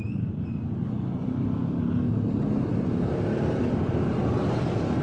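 Motorcycle engine running and wind rushing over the microphone while riding, growing louder over the first few seconds.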